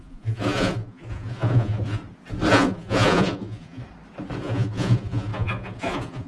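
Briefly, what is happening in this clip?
Irregular knocks, thuds and rubbing as a reel of electrical cable is picked up, carried and unwound, with footsteps on a wooden floor.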